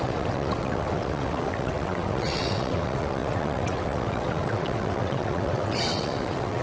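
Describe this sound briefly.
Rainforest stream flowing steadily over a shallow stony bed.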